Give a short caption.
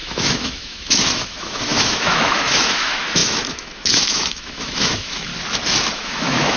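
Small Black Sea waves washing up onto a pebble beach.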